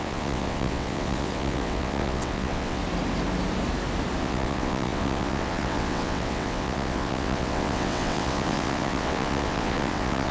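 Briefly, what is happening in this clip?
Hydraulic excavator with a demolition shear at work, its engine and hydraulics running steadily while the shear tears into the stainless-steel body of an E217-series bilevel Green car.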